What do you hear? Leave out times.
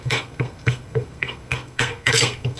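Metal spoon stirring a thick yogurt-and-spice marinade in a glass bowl, scraping and clinking against the glass at an irregular pace.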